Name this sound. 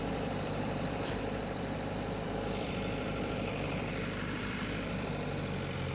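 engine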